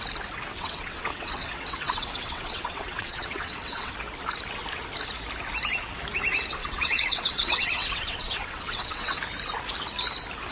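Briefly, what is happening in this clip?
Wild birds singing.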